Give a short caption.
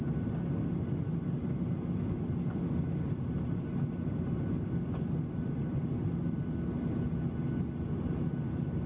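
Boeing 737-800 cabin noise heard from a seat over the wing: the CFM56-7B turbofans and the airflow make a steady low drone with a faint high whine over it, the engines at climb thrust.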